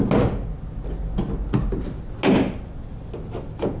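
Sharp clicks and knocks from a Nissan 240SX hood being handled and lowered onto the car, with two louder knocks, one just under half a second in and one just under two and a half seconds in.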